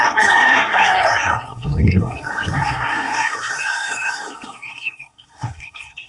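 A rooster crowing: two long drawn-out calls, the second slowly falling in pitch, with a low rumble about one and a half seconds in.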